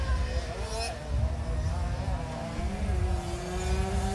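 Several Simson 60 cc single-cylinder two-stroke motocross mopeds running on the track, their engine notes rising and falling as they ride. One note climbs in pitch about three seconds in. Under them is a heavy low rumble.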